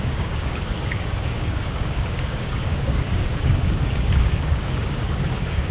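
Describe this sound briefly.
Wind rumbling on the camera microphone, with a steady hiss over it.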